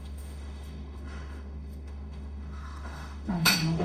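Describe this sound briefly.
Cutlery clinking and scraping faintly against a plate and a metal bowl while eating, over a steady low hum.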